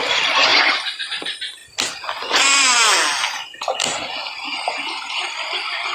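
Shimano SLX baitcasting reel during a cast and retrieve. Ticking of the reel being cranked, then a sharp click as the spool is freed, and about a second of spool whirring that fades and drops in pitch as the lure flies out. A second sharp click as the reel re-engages, then soft steady cranking as the lure is retrieved.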